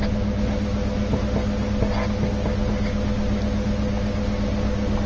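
Felt-tip marker writing on paper in a few faint short strokes, over a steady electrical hum and hiss.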